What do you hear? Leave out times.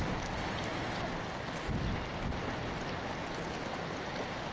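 Wind blowing across a choppy lake, with low gusts buffeting the microphone now and then over a steady rush of wind and water.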